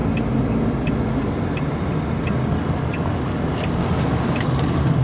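A car's turn-signal indicator ticking evenly, about two ticks a second, over steady engine and road noise. A couple of sharper clicks come about three and a half seconds in.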